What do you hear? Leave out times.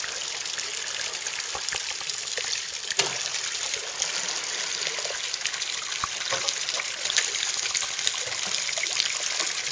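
Steady splashing and trickling of water jets from a tandem sea kayak's electric bilge pumps, pouring onto the lake surface as the flooded cockpits are pumped out after a re-entry. The splashing grows louder as the kayak comes closer, with an occasional sharp knock.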